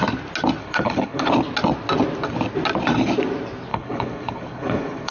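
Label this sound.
spoon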